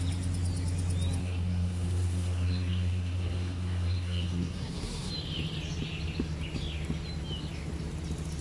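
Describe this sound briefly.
Small birds chirping on and off over a steady low hum.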